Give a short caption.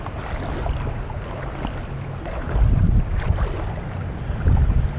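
Wind buffeting the microphone over lapping shallow bay water.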